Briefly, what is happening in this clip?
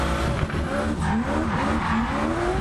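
Turbocharged Lexus 1UZ-FE V8 in a drift car, heard on board, revving up and dropping back again and again under throttle. Tyres squeal in several stretches as the car slides.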